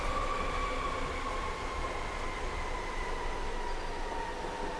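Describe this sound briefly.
Berlin U-Bahn Typ G subway car heard from inside while running and slowing. A whine falls steadily in pitch over the rumble of wheels on rail as the train decelerates into a station.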